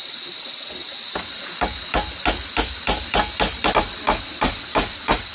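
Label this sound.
striking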